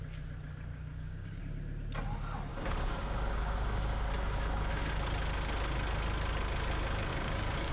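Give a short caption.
Safari jeep's engine running steadily.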